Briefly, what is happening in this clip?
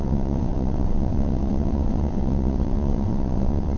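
Steady low rumble of a car driving on a highway, its engine and tyres running on the road without letup.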